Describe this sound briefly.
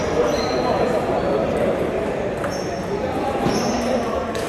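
Table tennis ball clicking off paddles and table during rallies, over the murmur of a crowd in a large, echoing hall.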